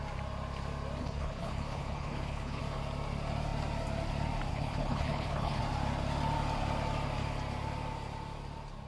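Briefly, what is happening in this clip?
Kubota B2441 mini tractor's three-cylinder diesel engine running steadily at working speed while it pulls a mulch-sheet laying implement through the soil. It grows a little louder late on.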